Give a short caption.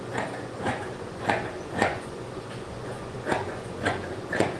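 Fabric scissors cutting through thin knit (jersey) fabric on a table.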